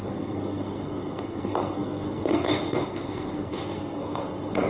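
Light clinks and knocks of a metal spoon and plastic spice jars being handled over a glass baking dish, with a cluster of sharp knocks about two and a half seconds in and one more near the end.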